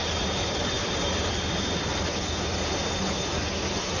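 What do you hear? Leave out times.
Inside the cockpit of a C-130 transport on final approach: its turboprop engines and propellers give a steady drone with a thin high whine, over a constant rush of air noise.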